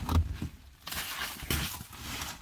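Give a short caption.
Plastic bubble wrap crinkling and rustling as it is handled and moved, in two stretches.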